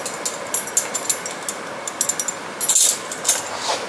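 A bunch of keys jingling faintly as it is slipped into a small pouch, with light metallic clicks throughout and a louder cluster of clinks about three seconds in.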